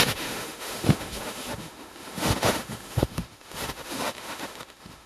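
Soft, irregular rustling with a few light knocks: handling noise, with no ringtone or voice playing.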